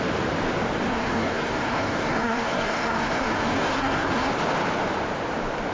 Waves breaking / Olas rompiendo